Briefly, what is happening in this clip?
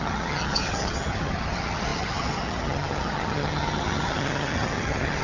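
Road traffic.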